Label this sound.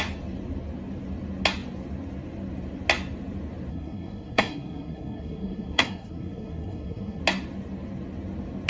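metronome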